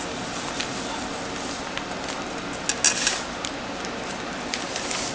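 Plastic zipper-top bag crinkling and rustling as it is handled, in short bursts about three seconds in and again near the end.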